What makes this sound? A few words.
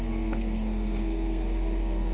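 boat engine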